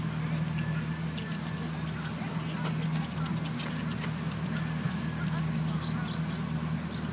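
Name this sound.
outdoor ambience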